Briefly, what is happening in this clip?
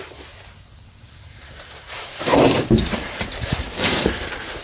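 Footsteps on the loose rocks and pebbles of a cave floor.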